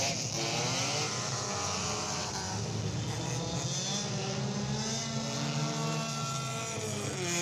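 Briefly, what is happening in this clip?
Race car engines on a circuit, revving hard, their pitch climbing and dropping again and again as they accelerate and shift gears. More than one engine can be heard at once.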